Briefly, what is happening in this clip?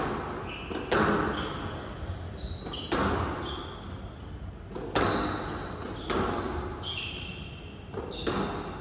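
Squash rally.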